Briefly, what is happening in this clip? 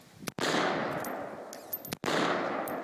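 M4-style carbine fired semi-automatically.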